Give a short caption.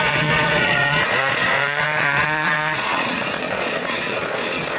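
Stihl 070 two-stroke chainsaw cutting lengthwise through a large log at full throttle, its engine pitch dipping under load and recovering several times through the cut.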